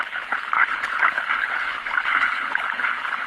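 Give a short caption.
Paddle strokes and water splashing around an inflatable stand-up paddleboard on a river. The playback is sped up eightfold, so the splashes run together into a faint, dense crackle.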